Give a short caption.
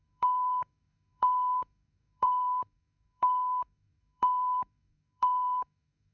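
Countdown leader beeps.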